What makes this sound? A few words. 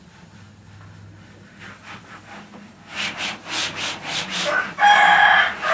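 rooster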